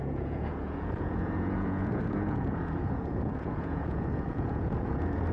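Motorcycle engine running as the bike is ridden. Its note rises about a second in as it speeds up.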